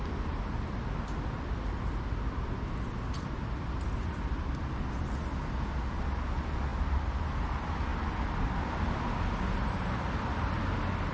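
Steady city traffic noise: cars passing on a multi-lane road, a continuous low rumble.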